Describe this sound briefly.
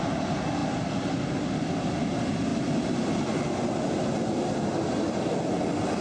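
Embraer E-Jet airliner landing on a wet runway.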